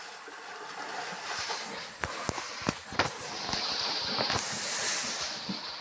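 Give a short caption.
Muddy stream water splashing and sloshing as elephants wade and push at each other in it, over the rush of the flowing stream.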